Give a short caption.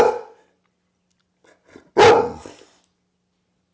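A pit bull-type dog barking in single barks, about seven of them.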